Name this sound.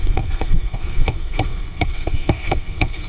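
clicking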